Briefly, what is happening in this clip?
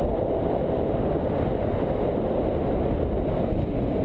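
Wind rushing over a GoPro camera's microphone during paragliding flight, a steady low noise.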